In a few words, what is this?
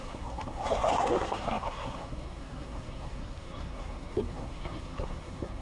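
fish splash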